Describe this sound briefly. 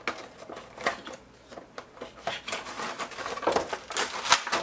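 A cardboard Funko Pop box being opened by hand and the vinyl figure worked out of its plastic insert.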